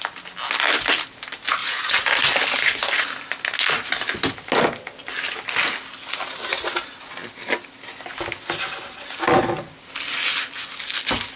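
Plastic stretch wrap being slit with a knife and pulled and torn off a cardboard package, crinkling irregularly, with a few sharper, louder crackles and cardboard being handled.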